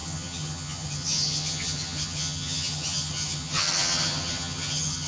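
Forest ambience: scattered faint bird chirps over a steady low hum, with one brief burst of noise about four seconds in.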